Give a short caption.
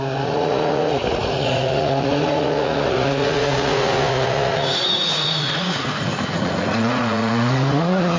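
Rally cars at full throttle on gravel: engines revving hard and dropping back through gear changes and lifts, with tyres and gravel being thrown. Three cars in turn.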